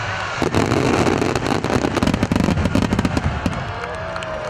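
Starmine firework barrage: aerial shells fired in rapid succession and bursting in a dense run of booms and cracks, heaviest from about one to four seconds in, then thinning near the end into lighter crackles.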